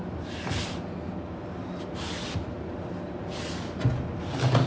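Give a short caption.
Homemade gasket cutter, a solid metal block carrying a blade, worked by hand over a rubber gasket sheet: a run of irregular scraping strokes as the blade cuts through the rubber.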